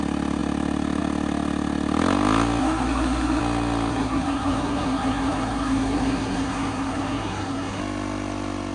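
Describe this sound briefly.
Dirt bike engine held at high revs while its spinning rear wheel drives an ATV's rear tire into a smoking burnout.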